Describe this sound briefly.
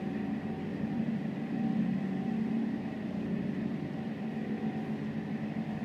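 Thermo King SB-210 reefer unit running steadily, its diesel engine giving a low, even hum, heard from inside the refrigerated trailer.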